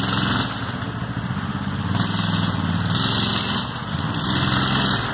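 Coleman BT200X mini bike's 196cc single-cylinder engine running while ridden, the throttle opened and eased off several times so the engine note swells and drops.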